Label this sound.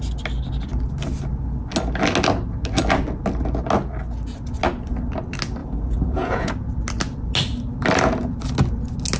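marker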